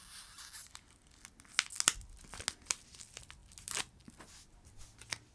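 A small sample sachet being torn open by hand: a short stretch of tearing, then scattered crinkles and crackles of the packet as it is handled.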